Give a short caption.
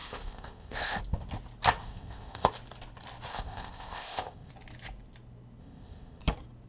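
Foil wrappers of Donruss Elite football card packs crinkling and rustling in the hands.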